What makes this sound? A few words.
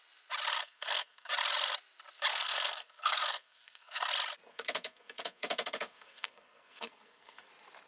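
handsaw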